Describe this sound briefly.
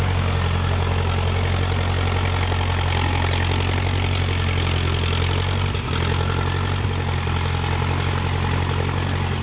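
Ferguson TE20 tractor engine running steadily under load while pulling a two-furrow plough through the soil.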